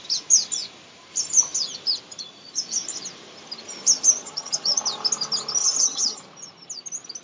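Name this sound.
bird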